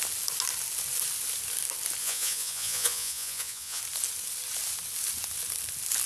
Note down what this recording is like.
hauling my bike over a patch of dried grass, branches and stalks